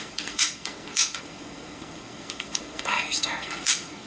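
Long-neck butane utility lighter being clicked repeatedly, its ignition giving sharp clicks about half a second in, just after a second and near the end, with fainter ticks between, as it fails to catch.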